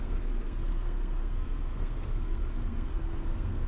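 Cabin noise inside a moving minibus: engine and road noise as a steady low rumble.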